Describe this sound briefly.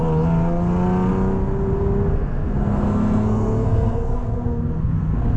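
Nissan Z sports car's V6 engine heard from inside the cabin, accelerating through the gears: the pitch climbs and drops back at each upshift several times.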